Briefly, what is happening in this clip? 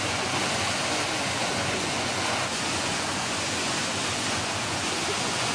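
Otodome Falls, a waterfall about 25 m high, pouring as a steady, even rush of water noise.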